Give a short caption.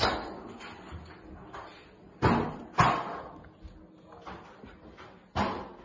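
Doors banging shut.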